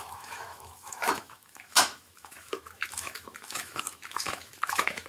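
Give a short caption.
Pit bull chewing raw beef close to the microphone: a dense, irregular run of wet smacking and biting sounds.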